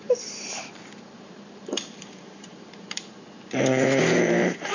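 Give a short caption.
A few faint clicks of plastic Lego pieces being handled.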